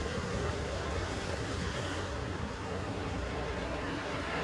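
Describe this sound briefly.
Water gushing from a pipe into a steel vat.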